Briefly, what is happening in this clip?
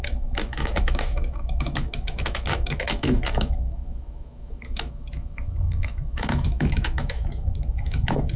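Hard plastic statue parts clicking and tapping against each other as they are handled and pushed into place: a run of small, irregular clicks, faint.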